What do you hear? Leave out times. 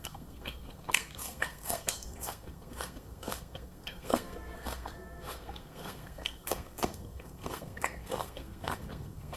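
Close-miked eating sounds of a man chewing curry-soaked roti and chicken with his mouth open. Wet smacking and chewing run throughout, broken by irregular sharp clicks and crunches.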